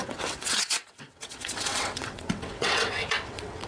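Paper and tape wrapping of a small parcel being torn open and crinkled by hand, in a run of short rips and rustles with a brief pause about a second in.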